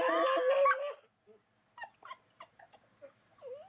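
A high-pitched 'la-la-la' vocalizing through a Skype call's low-voice effect, so it comes out sounding high and low at the same time; it stops about a second in and is followed by short bursts of laughter.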